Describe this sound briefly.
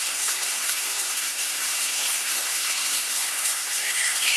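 Steady trickling-stream water ambience.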